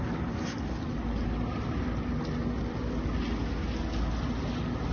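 Steady low rumble of a small open fishing boat at sea, with wind and water noise and a few faint clicks.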